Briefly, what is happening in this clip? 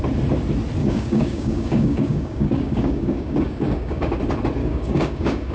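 Narrow-gauge White Pass & Yukon Route passenger train running, heard from on board: a continuous rumble of wheels on the rails with a constant clatter of small clicks.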